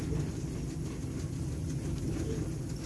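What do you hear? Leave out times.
Steady low rumble of a moving electric train heard from inside the driver's cab.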